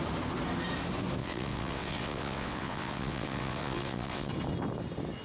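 Steady city traffic noise from a busy road with buses and cars, an even wash of sound with no single event standing out.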